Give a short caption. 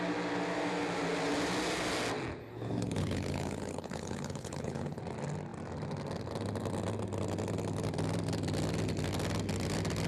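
Supercharged V8 engine of a Funny Car drag racer, loud throughout.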